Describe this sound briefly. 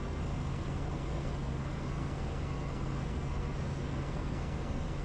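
Helicopter in flight: a loud, steady drone of engine and rotor with a strong low hum, unchanging throughout.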